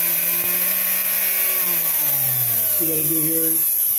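Hobart-built KitchenAid K45 stand mixer's motor running fast with a steady whine while its speed-governor contacts are shorted out, so it runs directly across the line. About two seconds in the pitch falls as the motor slows back to its governed low speed.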